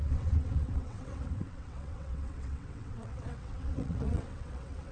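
Honey bees buzzing in a steady, low hum around an opened hive.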